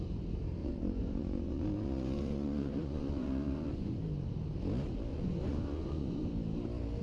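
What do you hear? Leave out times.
2009 Yamaha YZ250F single-cylinder four-stroke motocross bike ridden hard on a dirt track: the engine revs up and drops back again and again as the throttle opens, closes and the gears change.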